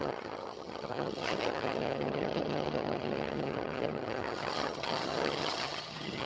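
Steady rushing noise of skiing downhill: wind buffeting the camera's microphone and skis sliding over packed snow.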